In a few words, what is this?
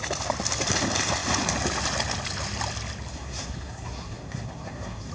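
dog splashing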